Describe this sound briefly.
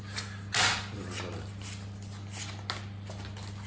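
Playing cards slapped down onto a wooden table in a Mau-Mau card game.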